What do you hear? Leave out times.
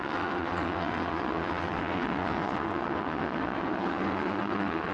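A field of dirt-track race trucks running at racing speed, several engines overlapping in a steady loud drone with their notes wavering up and down as the trucks circle the oval.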